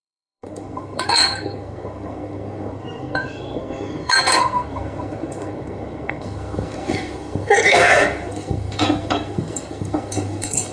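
Steel pestle striking inside a small steel mortar while pounding spices: a few sharp metallic clinks about three seconds apart, the loudest a little past the middle, with lighter clinks after it, over a low steady hum.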